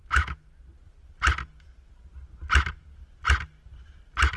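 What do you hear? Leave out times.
Magpul PDR airsoft rifle firing seven single shots at uneven intervals, each a short sharp crack.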